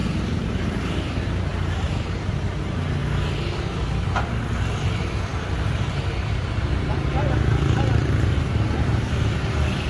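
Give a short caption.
Kubota L5018 tractor's diesel engine running as the tractor is driven up steel loading ramps onto a truck bed.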